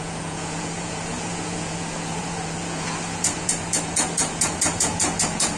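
A steady low hum. From about three and a half seconds in comes a quick, even run of about fourteen light metallic clicks, about five a second, which stops suddenly.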